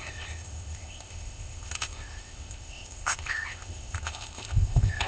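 Low wind rumble on the microphone on open water, with a few faint short bird chirps and light clicks. The low rumble swells with some thumps near the end.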